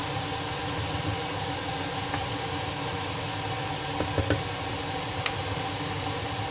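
A wooden spatula stirs biryani rice in a pot, knocking lightly against the pot a few times about four to five and a half seconds in. Underneath runs a steady mechanical hum with several even tones.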